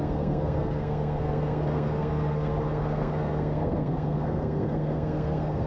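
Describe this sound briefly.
Honda Monkey's small single-cylinder four-stroke engine, running on the stock 40 mm piston and pulling steadily at cruising speed, heard from on the bike.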